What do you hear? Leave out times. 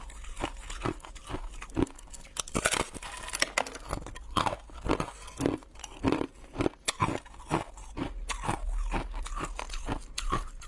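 A person biting and chewing a slab of hard, frost-covered ice close to the microphone.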